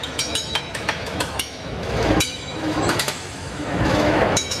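Steel glassblowing hand tools knocking and clinking together, a series of sharp metallic strikes, some leaving a short high ring.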